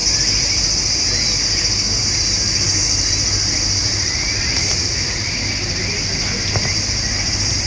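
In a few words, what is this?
insects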